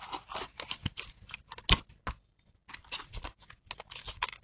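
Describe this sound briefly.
Close-up handling of a hard-shell pencil case and a plastic-wrapped pack of twist crayons: a stream of fingernail taps, scrapes and plastic crinkles.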